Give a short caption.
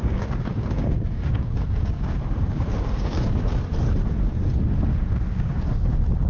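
Wind noise on the microphone of a moving camera, mixed with inline skate wheels rolling over concrete paving, with scattered clicks.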